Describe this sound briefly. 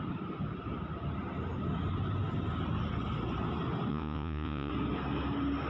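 Roadside traffic: heavy diesel trucks and motorcycles passing close by, engines running and tyres on the road, louder low rumble as the big trucks go past.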